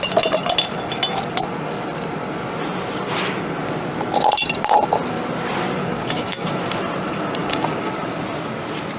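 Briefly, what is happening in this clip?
Metal parts clinking and rattling against a glass jar as a gloved hand stirs them in cleaning liquid.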